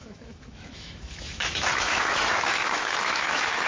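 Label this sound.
applause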